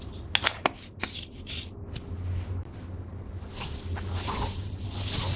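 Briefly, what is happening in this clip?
Small jar of gold mica powder tapped to shake powder out onto slime.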